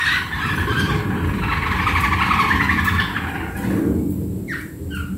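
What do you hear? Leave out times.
Small pet cage birds chirping and warbling in a rapid, continuous run of trills and short chirps, over a steady low rumble.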